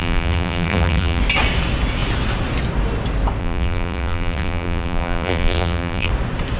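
Fingers stirring and scooping water-soaked rice (pakhala) in a steel bowl: soft wet squishing and dripping, with a few sharp clinks against the steel.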